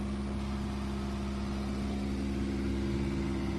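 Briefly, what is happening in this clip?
The 1989 Mazda 323's four-cylinder engine idling steadily.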